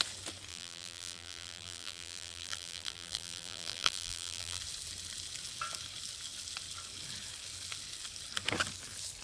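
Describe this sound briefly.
Chicken skin and bean sprouts sizzling in a frying pan over a small wood fire.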